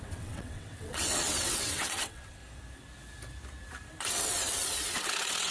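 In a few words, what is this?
power tool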